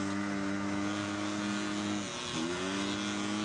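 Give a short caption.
Honda dune buggy's single-cylinder four-stroke engine heard from on board, running hard at steady high revs. The revs drop and climb back several times as the throttle is lifted and reopened, over constant wind and tyre noise.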